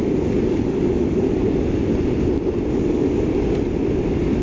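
Steady low rush of wind over the rider's camera microphone, with road noise, as an electric sportbike is ridden at full throttle at about 32 km/h; no engine note stands out.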